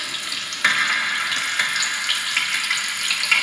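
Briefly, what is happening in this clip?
Amplified popping candy and modified kitchen utensils in a live electroacoustic set: a dense crackling, fizzing hiss with faint high held tones.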